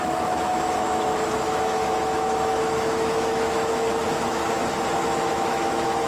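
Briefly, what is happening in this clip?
Ikarus 256 coach cruising at road speed, heard from inside, its Rába rear axle howling with a steady multi-tone whine over the engine and road noise.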